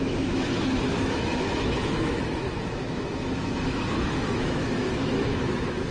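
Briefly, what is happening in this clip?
An SNCF push-pull train of Corail passenger coaches rolls slowly past along the platform with a steady rumble of wheels on rail and a faint high squeal.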